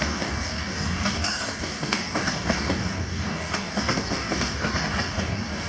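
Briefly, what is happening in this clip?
Freight train of covered hopper cars rolling steadily past, a continuous rumble with the wheels clicking over the rail joints.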